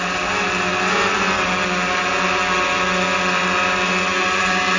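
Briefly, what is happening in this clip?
A quadcopter drone's motors and propellers hum as it flies, a steady buzz of several tones together.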